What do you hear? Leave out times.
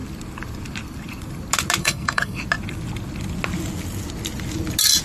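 Cat-food containers clinking as they are handled.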